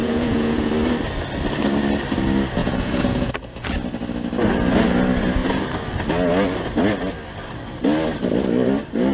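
KTM 250 EXC two-stroke enduro engine under way, held at steady revs at first, then revving up and down repeatedly as the throttle is worked through rough ground, with a brief drop off the throttle in between.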